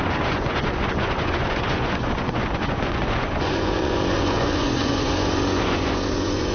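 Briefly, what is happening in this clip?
Adventure motorcycle engine running while riding, with wind noise on the microphone.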